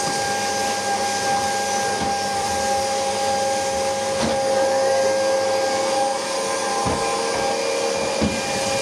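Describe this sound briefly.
Red canister vacuum cleaner running steadily, with a constant whine over its motor noise, as the floor brush is pushed over a hard floor.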